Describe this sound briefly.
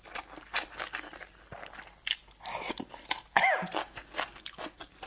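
Close-miked eating sounds: wet chewing and slurping from a bowl, with irregular small clicks of chopsticks against a ceramic bowl.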